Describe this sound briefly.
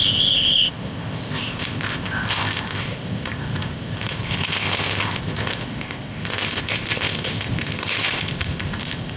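A clear plastic packaging bag crinkling and crackling in irregular bursts as hands grip and work it around a soft foam squishy toy.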